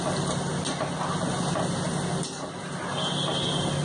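Aattukaal cake dough pieces of maida and rava deep-frying in hot oil in a steel kadai: a steady bubbling sizzle, with a few light clicks of a metal slotted spoon against the pan as the pieces are stirred.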